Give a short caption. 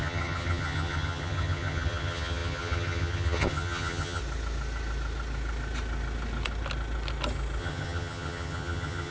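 2006 Kia Sportage's four-cylinder CRDi common-rail diesel engine idling steadily.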